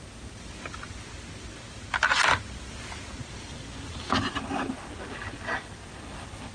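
Clear plastic clamshell case clattering as it is set down on a wooden desk, a quick cluster of clicks about two seconds in. About two seconds later a knock and brief rubbing as gloved hands pick up and turn a small plastic drive enclosure.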